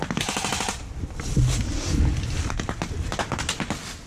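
Airsoft electric gun firing on full auto: a rapid, even rattle of shots lasting about a second near the start, then a second, more ragged burst about two and a half seconds in.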